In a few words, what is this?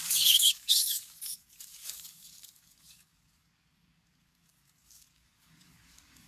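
rustling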